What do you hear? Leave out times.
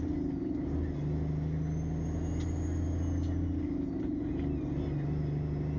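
Semi truck's diesel engine running, heard from inside the cab as a loud, steady low drone while the truck drives at low speed. Its pitch shifts slightly a few times, and a faint high whistle rises and falls now and then.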